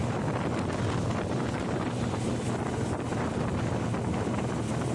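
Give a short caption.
Tow boat's engine running steadily at speed, a constant low hum, with wind buffeting the microphone and the rush of the churning wake.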